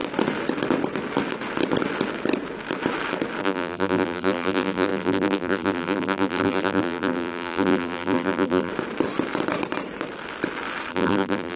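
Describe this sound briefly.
Fireworks going off in a dense, continuous barrage.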